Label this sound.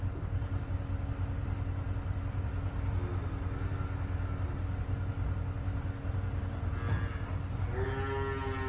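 calf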